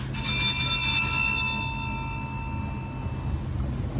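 A small bell struck once about a third of a second in, its high, metallic ring fading away over about two seconds.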